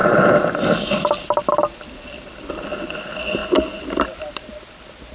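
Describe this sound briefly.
Muffled water and handling noise picked up by a camera held underwater.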